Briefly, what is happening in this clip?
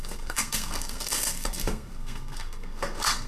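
Plastic shrink wrap and cardboard packaging of a trading-card box crinkling and tearing, in scattered short rustles and taps as it is unwrapped and opened. A steady low hum runs underneath.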